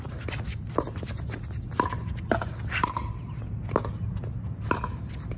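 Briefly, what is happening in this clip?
Pickleball rally.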